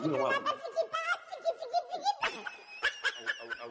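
A person laughing loudly in a long, high-pitched, wavering cackle. A second run of laughter starts about two and a half seconds in.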